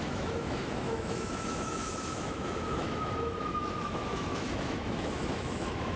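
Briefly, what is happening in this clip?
Bombardier R179 New York City subway train running past along an elevated platform: a steady rumble with wheel clatter on the rails.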